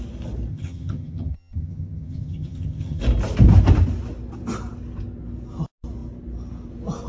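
A heavy thump about three and a half seconds in as a man falls from a handstand on a metal pipe bar, his hand slipping off the pipe.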